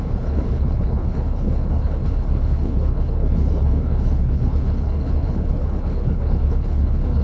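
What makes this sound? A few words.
bus engine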